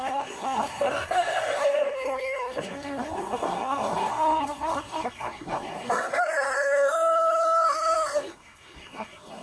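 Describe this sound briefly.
Brahma hens clucking and calling.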